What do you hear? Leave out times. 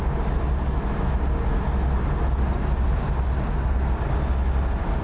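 Tugboat's diesel engine running steadily under towing load, with a heavy low rumble.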